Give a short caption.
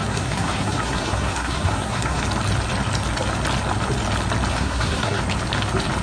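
Coconut milk simmering around sliced saba bananas in an uncovered pan: a steady bubbling with many small pops as the sauce reduces and thickens.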